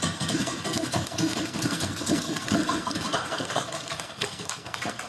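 A performer's vocal sound imitation into a microphone over a PA: a loud, continuous rough buzzing, fluttering mouth noise that resembles an idling engine.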